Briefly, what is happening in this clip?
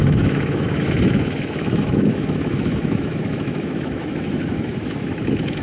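Kubota ZT120 single-cylinder diesel engine of a two-wheel walking tractor running steadily with a fast even chug, working to pull a loaded rice trailer bogged in deep mud.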